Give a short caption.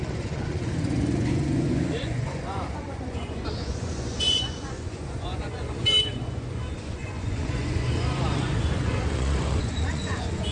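Street traffic rumbling with vehicle horns tooting.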